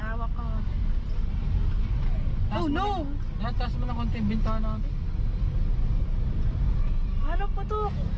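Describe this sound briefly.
Steady low rumble of a moving car, engine and road noise heard from inside the cabin, with short high-pitched voice sounds coming and going over it.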